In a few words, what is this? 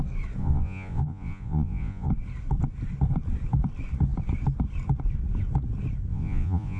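fishing reel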